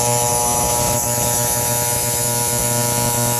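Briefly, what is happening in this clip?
AC TIG welding arc on aluminium plate: a steady electrical buzz with a high hiss over it.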